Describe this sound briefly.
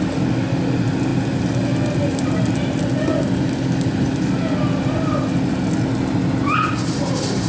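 Eggplant omelettes frying in hot oil in a nonstick pan: a steady sizzling crackle.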